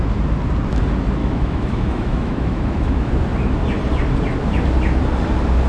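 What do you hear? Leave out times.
Steady low outdoor rumble of city background noise.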